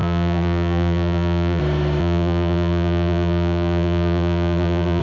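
Engine driving a custom-built bush hog, running steadily under load while cutting a trail through brush. Its pitch rises slightly about half a second in, then holds.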